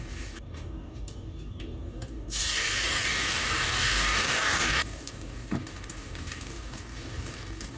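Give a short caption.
Egg whites sizzling in a hot rectangular tamagoyaki pan, with a few sharp clicks of utensils against the pan.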